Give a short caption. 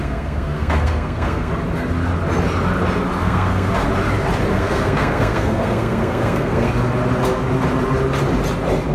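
Vintage IRT Lo-V subway train running past the platform: deep rumble with a steady motor hum and wheels clicking over rail joints.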